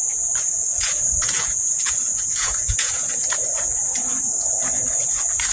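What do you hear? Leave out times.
Steady, high-pitched insect chorus, an even buzz that never lets up, with irregular footsteps and brushing along the trail.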